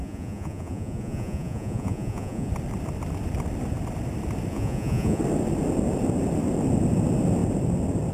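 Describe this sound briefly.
Mountain bike riding fast down a dirt trail: wind rushing over the microphone mixed with tyre and frame rumble.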